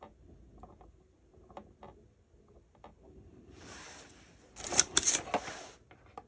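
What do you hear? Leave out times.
Small hand tools and parts being worked on a furnace circuit board during a diode replacement: bursts of scraping and rattling broken by a few sharp clicks.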